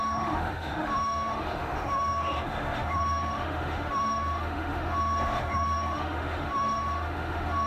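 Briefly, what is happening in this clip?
Truck engine running steadily.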